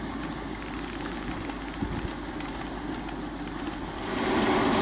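Military truck's engine running as the truck drives slowly toward the microphone, growing louder about four seconds in as it comes close.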